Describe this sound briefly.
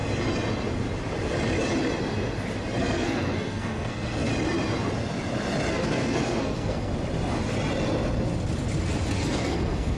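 Double-stack container train's well cars rolling past close by: a loud steady rumble of steel wheels on rail with repeated clacks as the wheelsets pass, and a high-pitched wheel squeal that comes and goes.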